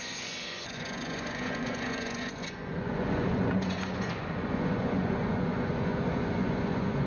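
Large circular cut-off saw slicing through GRP roof-tile profiles on a pultrusion line, a loud high hiss that stops about half a second in. The line's machinery then runs steadily with a hum, and brief high rasps come around three and a half seconds in.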